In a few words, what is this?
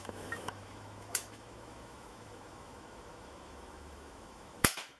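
BB pistol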